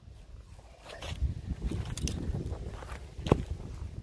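Rustling and scuffing as a person moves about and handles a young corn plant with a gloved hand, with a few short sharp clicks. A low rumble of wind on the microphone runs underneath.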